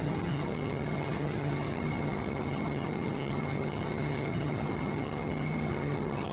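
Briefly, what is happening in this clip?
Steady low rumbling background noise with a faint constant high-pitched whine.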